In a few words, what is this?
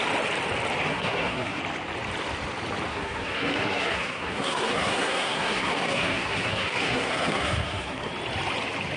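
water lapping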